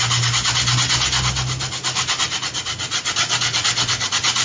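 Lemon peel being zested on a fine rasp grater: quick, even scraping strokes, about eight a second.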